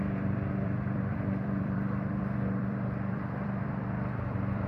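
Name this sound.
lawn mower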